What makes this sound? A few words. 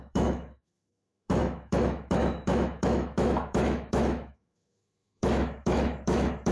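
hammer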